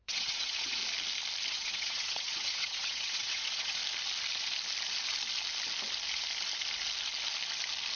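Hot oil tempering (tadka) of cumin seeds and fresh coriander sizzling loudly as it is poured onto a pot of cooked dal. The sizzle starts suddenly a moment in, holds steady, and cuts off near the end.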